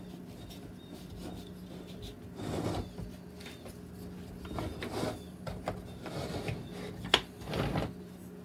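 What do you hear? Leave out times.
Wooden parts of a handmade toy bulldozer model rubbing, clicking and knocking together as hands fit and work its mechanism, to check that it moves. Scattered small knocks.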